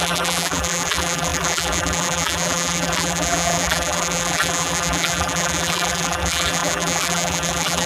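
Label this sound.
tool strikes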